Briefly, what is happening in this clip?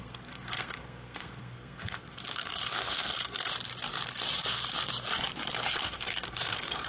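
Plastic wrappers of Panini Prizm basketball card packs crinkling as they are handled and pulled open, in two long spells of rustling with quieter handling between.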